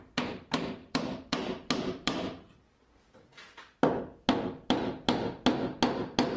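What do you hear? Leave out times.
Nuts on homemade wooden bar clamps being tightened with a ratchet wrench.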